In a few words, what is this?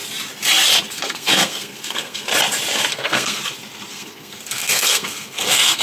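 knife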